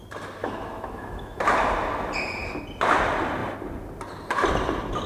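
Badminton rally: sharp racket hits on a shuttlecock about a second and a half apart, each ringing on in the hall, with short shoe squeaks on the wooden court floor between them.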